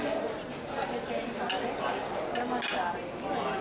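Metal cutlery clinking on ceramic plates as food is cut and handled: a clink after about a second and a half, a louder pair close together near three seconds, and another just before the end. Underneath runs a steady murmur of voices.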